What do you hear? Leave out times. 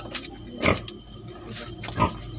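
Sharp wooden knocks and clacks, about five in irregular succession, as lengths of wood and bamboo are knocked against the bamboo-slat wall of a chicken coop.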